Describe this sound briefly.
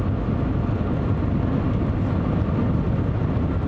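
Steady rumble of air and running noise heard inside the cabin of the Shanghai Maglev, a Transrapid magnetic-levitation train, travelling at speed, with a faint steady whine over it.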